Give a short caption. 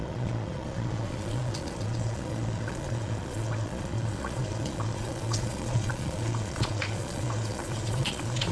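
A batter-coated squash blossom deep-frying in a saucepan of hot oil.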